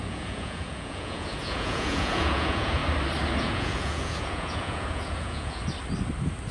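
Jet engines of a Boeing 737 on its landing roll just after touchdown: a rushing jet roar that swells about one and a half seconds in and slowly eases off. Wind buffets the microphone near the end.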